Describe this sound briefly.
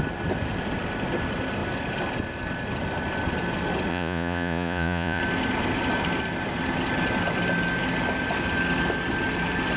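A 2TE116 twin-section diesel locomotive approaches and passes close by, its diesel engines running. A steady high whine carries through, and the freight train's wagons and tank cars follow, rolling over the rails.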